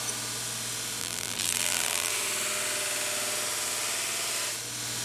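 Electric motor of a shop-built belt grinder starts and runs with a steady hum. From about one and a half seconds in, for about three seconds, steel is ground against the running abrasive belt, adding a loud hiss over the motor.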